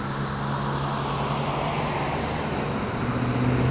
The College of New Jersey, Pennington Road, Ewing Township, NJ, USA - Entrance to the College of New Jersey